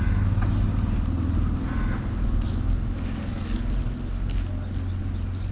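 Steady low rumble of city road traffic with wind on the microphone, heard from a moving bicycle.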